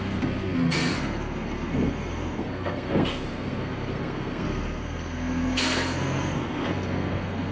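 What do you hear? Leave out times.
Garbage truck's engine running from inside the cab while driving, its low drone rising and falling with speed, with a dozen or so loud clanks and rattles from the truck.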